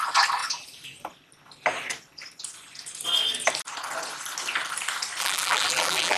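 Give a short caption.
A prawn and mango masala sizzling in a nonstick frying pan.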